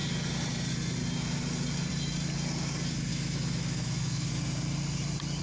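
Steady low engine-like hum with the faint, even whine of a model jet's twin electric ducted fans above it, the jet flying at a distance. A single sharp click about five seconds in.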